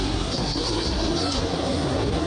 Soundscapes > Urban
Roma Rooftop EarlyMorning june2025 1
Early morning (5.30AM) on the rooftop of the Swiss Institute, Roma, june 2025. Many birds : seagulls and crows, swifts and parrots. General rumble of the city in the background. Sur le toit de l'Istituto Svizzero de Rome au petit matin (5h30), juin 2025. Les premiers oiseaux : mouettes, corneilles, martinets, perruches. Bruit de fond de la ville, encore léger.